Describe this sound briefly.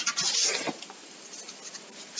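Pencil lead scratching on paper in a quick run of short strokes, faint.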